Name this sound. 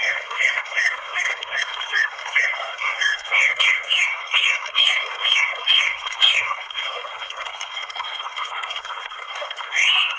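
leafbird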